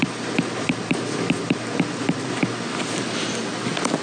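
Stylus tip tapping on an iPad's glass screen while handwriting a word: about nine short, light ticks over the first three seconds, then a sharper click at the very end.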